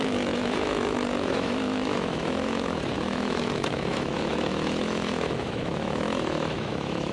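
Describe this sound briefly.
Dirt bike engine running under throttle, its pitch rising and falling as the rider works the throttle, with wind rushing over the helmet-mounted microphone.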